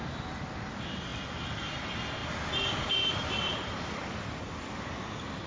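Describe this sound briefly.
Steady road-traffic noise with vehicle horns sounding.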